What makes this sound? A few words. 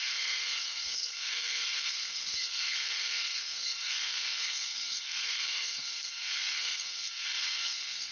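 circular saw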